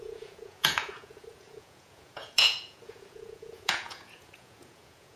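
Metal serving spoon and fork clinking against a glass Pyrex baking dish and a china plate while sausages in sauce are dished up: three sharp clinks about a half, two and a half and three and a half seconds in, with quieter scraping between.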